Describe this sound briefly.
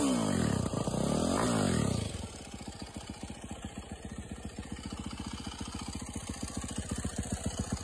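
2021 Yamaha YZ450F's 450 cc single-cylinder four-stroke engine idling.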